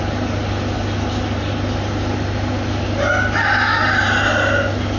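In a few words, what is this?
rooster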